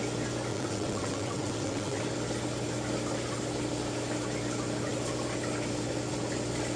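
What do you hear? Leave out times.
Aquarium filter running: a steady hum under trickling, bubbling water, with small scattered pops.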